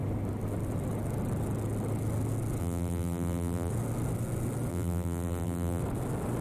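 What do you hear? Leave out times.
Bajaj Pulsar NS160 motorcycle engine running steadily while the bike is under way, its low hum shifting a little in pitch as the speed changes, with wind noise rushing over the phone's microphone.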